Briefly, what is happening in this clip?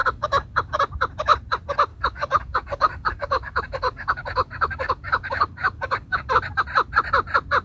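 Chukar partridge calling.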